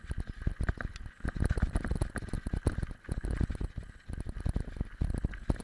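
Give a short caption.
Mountain bike riding over a loose gravel road: tyres crunching on the stones and the bike rattling over the bumps, a continuous rumble full of small knocks.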